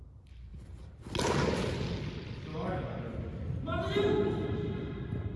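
A cricket bat strikes the ball about a second in: one sharp crack, the loudest sound here, echoing around the sports hall. Players shout after it, with one long call near the end.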